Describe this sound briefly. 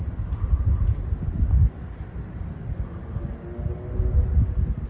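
Crickets trilling in an unbroken, high, finely pulsing chorus.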